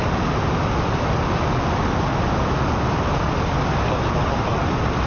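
Five-segment solid rocket motor of NASA's Space Launch System firing in a horizontal static test: loud, steady exhaust noise, heaviest in the low end, with no breaks.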